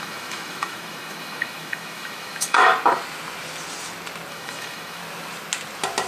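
A plastic keyboard case and a screwdriver being handled on a tabletop. A few light clicks, then a sharp hard clatter with a quick second knock about two and a half seconds in, and a few softer knocks near the end.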